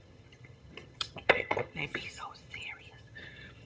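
Metal tumbler with a steel straw being set down, giving a few sharp clicks and clinks about a second into the clip, followed by soft whispered mouth and voice sounds after a drink.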